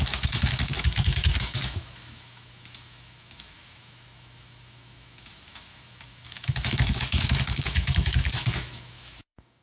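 Typing on a computer keyboard: a quick run of keystrokes for about two seconds, the first run entering a password at an administrator prompt, then a few single key clicks, then a second run of about two and a half seconds near the end.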